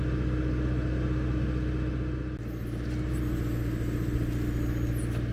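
Branson compact tractor's diesel engine running steadily at a constant speed, with a brief dip in level about two and a half seconds in.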